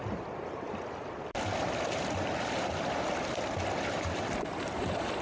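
River water sloshing and splashing around people wading through it, with a few sharper splashes. The sound steps up suddenly in loudness about a second in.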